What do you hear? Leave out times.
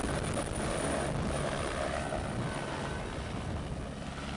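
Helicopter turbine and main rotor running at high power as it lifts off from the pad, with a steady high turbine whine over dense rotor noise.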